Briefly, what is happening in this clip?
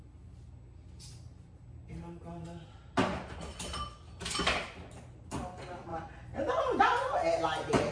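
Kitchen handling sounds: a few light knocks and clicks over a low steady hum.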